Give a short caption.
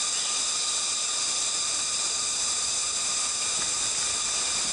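A steady high hiss with an even whine running through it, broken by short clusters of clicks.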